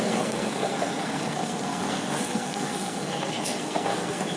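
Renault Duster AWD's diesel engine running steadily and faintly as the SUV crawls along a sandy off-road track.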